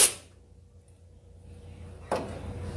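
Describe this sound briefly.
Motorised power ratchet running a bolt into an engine frame mount.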